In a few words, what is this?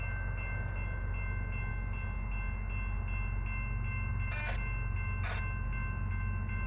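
crossing bell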